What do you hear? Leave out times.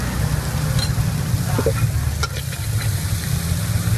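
Crab pieces with salted egg sizzling in a metal wok on a portable gas stove, stirred with a metal spoon that clinks and scrapes against the pan.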